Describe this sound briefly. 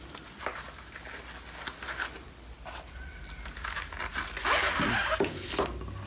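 Gloved hands handling a tattoo pen's cardboard box, paper guide card and foam insert while unboxing.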